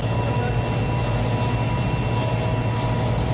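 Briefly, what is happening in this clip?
Industrial glove-washing machinery running.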